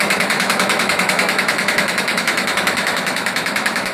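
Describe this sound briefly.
Automatic paper bag and envelope making machines running, a fast, steady mechanical clatter of rollers, shafts and cutting and folding parts cycling.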